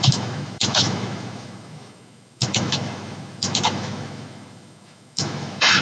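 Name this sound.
computer mouse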